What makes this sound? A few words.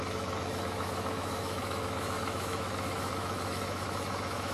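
diesel engine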